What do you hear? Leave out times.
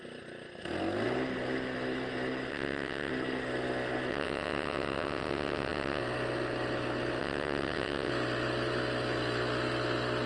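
Small gasoline engine on a Hudson Little Oscar walk-behind band sawmill running at a steady speed, a constant hum as the saw head is pushed along a red oak log cutting a board.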